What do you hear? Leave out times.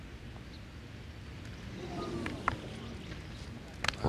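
Golf gallery around the green applauding as the hole is decided.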